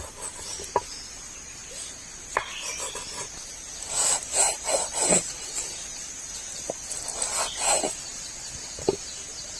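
A kitchen knife striking a wooden cutting board sharply twice, the second strike the loudest, then scraping and rubbing on the board as the cut pieces are handled. A steady high insect drone runs behind.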